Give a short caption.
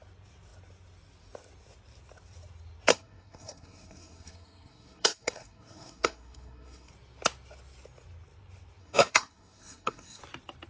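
Hard plastic parts of a Carmate rear-view mirror and its cover clicking and tapping as they are handled and fitted together, with scattered sharp clicks, some in quick pairs and runs. A steady low hum lies underneath.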